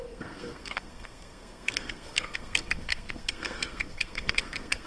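Hand hydraulic crimping tool clicking as a cable lug is set in its jaws: a quick, uneven run of light mechanical clicks that starts about two seconds in.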